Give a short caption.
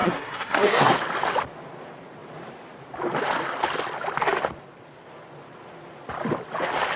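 Depth charges going off astern of a warship, each heard as a heavy rush of erupting and falling sea water.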